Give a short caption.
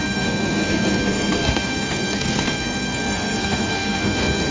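Embraer jet's auxiliary power unit running steadily: a constant rush of air with several fixed high whining tones over it.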